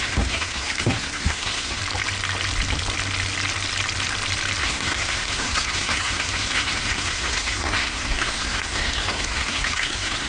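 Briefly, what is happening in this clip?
Small chika (Japanese surf smelt) deep-frying unbattered in hot oil: a steady, dense sizzle and crackle.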